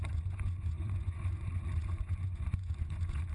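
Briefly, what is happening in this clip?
Steady low rumble of wind and vibration noise on a moving action camera, with a few scattered light clicks.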